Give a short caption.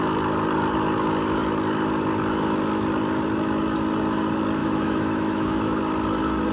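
Aquarium pump humming steadily, with water noise around it. A fast, high-pitched ticking runs over the hum and stops briefly a few times.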